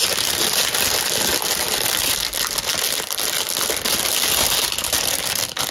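Plastic packaging crinkling and rustling as it is handled, with several louder swells of crinkling.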